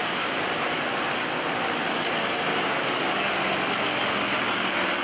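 Nine-cylinder radial engines of Yak-52 and Nanchang CJ-6 aerobatic aircraft droning overhead, with a low engine tone coming through and growing slightly louder about three seconds in, over a steady rushing noise.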